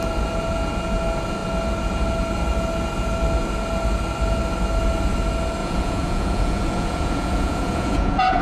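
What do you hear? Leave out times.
A Frecciarossa high-speed electric train passing through the station at speed: a loud, steady rush of wheels and air.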